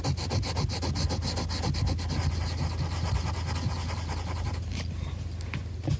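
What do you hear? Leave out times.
Graphite pencil shading on paper: fast back-and-forth strokes scratching steadily. The strokes grow softer for a long middle stretch, with a couple of light taps.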